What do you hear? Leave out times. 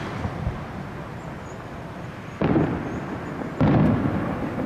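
Aerial firework shells bursting.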